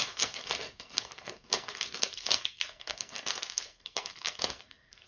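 Crinkling and rustling of a clear plastic packet as a folded sample of cross-stitch fabric is slid back into it and set down. The rustling is busy at first, thins out, and stops about four and a half seconds in.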